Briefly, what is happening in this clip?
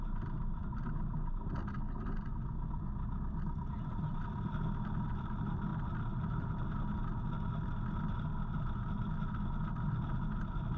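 A Savage Outback light bush plane's engine and propeller running at a steady, low power setting as the plane taxis over grass.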